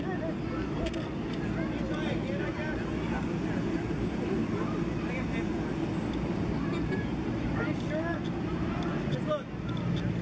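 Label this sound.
blower fan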